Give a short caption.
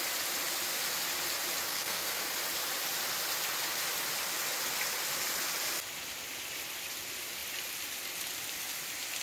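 Waterfall pouring: a steady rush of falling water.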